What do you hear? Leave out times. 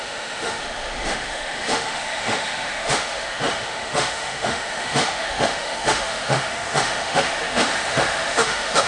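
Steam locomotive starting away.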